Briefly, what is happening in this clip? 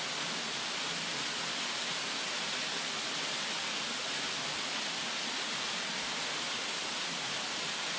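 Minoh Falls, a tall, narrow waterfall, plunging into its plunge pool: a steady, even rush of falling water that does not change.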